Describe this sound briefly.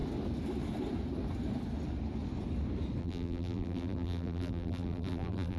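Freight train of empty grain hopper cars rolling past, a steady rumble with clicking of wheels over rail joints.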